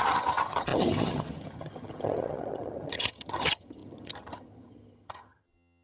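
Remington 870 12-gauge pump shotgun firing: a loud blast just after the start and another sharp crack about half a second in, with ringing after. A pair of sharp clacks about half a second apart comes past two and a half seconds in, then a few smaller clicks before the sound stops.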